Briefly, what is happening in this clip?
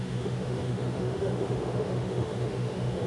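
Lazair ultralight's twin engines and propellers running steadily in level flight, a constant drone, with wind noise on the open-cockpit microphone rising and falling over it.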